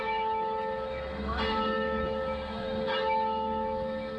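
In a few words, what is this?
church bell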